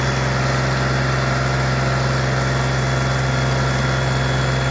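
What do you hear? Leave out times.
Sonalika DI 35 tractor's diesel engine running steadily under full load, pulling a disc harrow through sandy soil, heard from the driver's seat. The new tractor is being run in by working it at full load.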